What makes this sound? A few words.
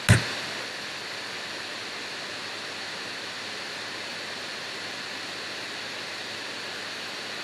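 click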